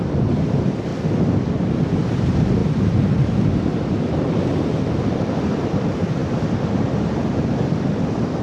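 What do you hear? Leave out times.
Steady wind buffeting the microphone, mixed with water rushing along the hull as a Sea Ray motor yacht runs across the bay.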